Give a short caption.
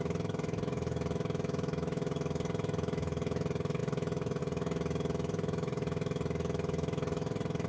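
Motor of a small outrigger fishing boat (bangka) running steadily at a constant speed.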